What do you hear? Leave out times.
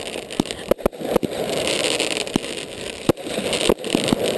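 A fireworks display heard from close to the firing point.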